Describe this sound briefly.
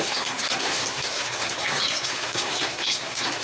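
Egg batter with small bulinaw fish and malunggay leaves frying in hot oil in a wok: a steady crackling sizzle with many small pops as spoonfuls go into the oil.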